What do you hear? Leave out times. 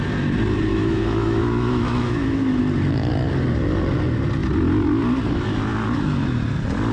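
Supermoto motorcycle engine heard onboard at race pace, its pitch rising and dropping again and again as it accelerates, shifts gear and backs off through the corners.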